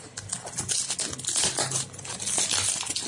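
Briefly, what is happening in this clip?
Paperboard carton being handled and opened by hand.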